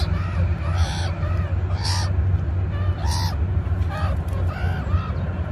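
Meerkats calling: short, rising-and-falling calls, two or three a second, over a steady low rumble.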